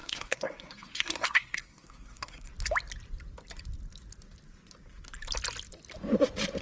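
Water splashing and sloshing in a plastic tub as a gutted mackerel is rinsed by hand, then water dripping and trickling off the fish as it is lifted out near the end.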